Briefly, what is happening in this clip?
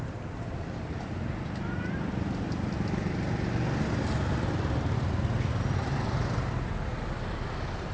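Busy street traffic: motorbikes and cars running and passing.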